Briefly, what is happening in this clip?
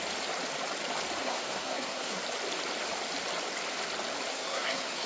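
Stream water flowing steadily, an even rush with no break.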